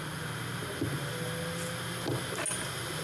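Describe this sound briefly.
Steady low electrical hum from bench equipment.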